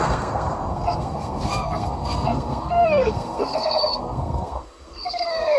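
Ducks calling: a series of about six short whistled calls, each falling in pitch, over a steady low rushing noise that drops away about four and a half seconds in.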